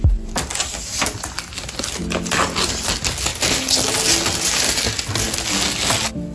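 Clear plastic wrapping crinkling as it is handled, with light clicks and taps of a hard plastic laptop shell case; it starts under half a second in and stops shortly before the end.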